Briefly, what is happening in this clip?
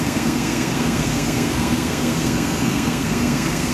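Cabin noise of a Bustech ZDI battery-electric bus under way: steady road and tyre noise with a constant hum from the drive. A few sharp ticks and rattles break through now and then.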